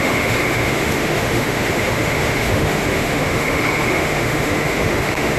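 Steady rain falling, a constant even hiss with a faint high steady tone behind it. One sharp click about five seconds in.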